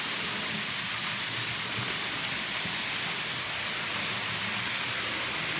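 OO gauge model Class 29 diesel locomotive running along the layout with its coaches: a steady rolling rush of wheels on the track with a low motor hum underneath.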